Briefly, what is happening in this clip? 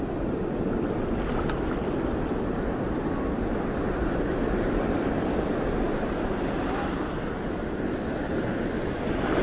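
Sea water washing with wind noise on the microphone.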